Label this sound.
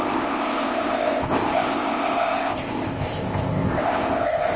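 car engine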